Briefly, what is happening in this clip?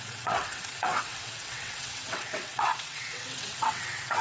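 Spatula stirring and scraping sliced mushrooms, onions and tomatoes frying in a dark frying pan.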